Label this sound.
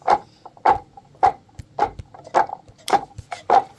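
knocking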